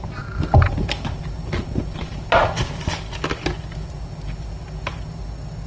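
Cats moving about on a carpeted floor: light patter and clicks of paws, a sharp thump about a second in and a short noisy scuffle a little later.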